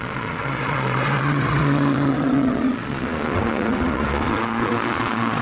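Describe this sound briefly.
Several cars passing one after another through a corner of a racetrack. Their engine notes rise and fall in pitch, and the sound changes abruptly several times where one pass is cut to the next.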